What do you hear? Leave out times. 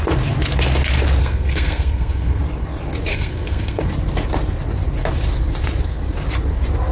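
Hands crushing and crumbling compacted baking soda into loose powder: soft crunching with scattered sharp crackles, a few standing out, over a low steady hum.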